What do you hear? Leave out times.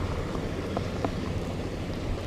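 Steady wind noise on the microphone over water at a pond, with a low hum underneath and a few faint clicks.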